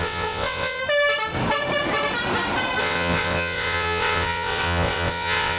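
Telolet horn on an Indonesian tour bus: a multi-tone air horn sounding a quick tune of shifting notes, several pitches at once, with traffic noise underneath.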